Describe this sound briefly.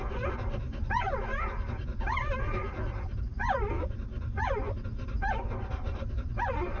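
Newborn puppies whimpering and squeaking: many short, wavering high calls in quick succession with hardly a break. A steady low rumble runs underneath.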